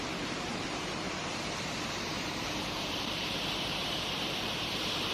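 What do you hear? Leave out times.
Steady rush of water: a high-pressure hose jet blasting wet sand loose while slurry gushes and splashes from a pipe, over a low steady machine hum from the sand pumping.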